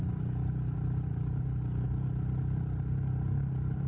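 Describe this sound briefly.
Honda Super Cub C125's air-cooled single-cylinder engine running steadily under way, heard from on the bike.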